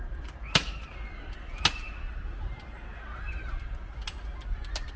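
Someone climbing a ladder, with sharp knocks as hands and feet meet the rungs: four separate knocks, the loudest about three-quarters of a second in.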